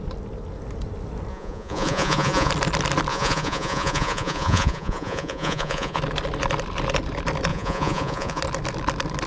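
Scooter riding, its motor humming steadily with rapid rattling clicks. The sound gets suddenly louder about two seconds in and stays that way.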